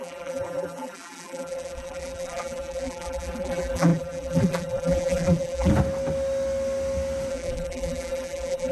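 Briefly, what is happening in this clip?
Wet/dry shop vacuum running with a steady whine, its hose sucking water out of a flooded sump pit.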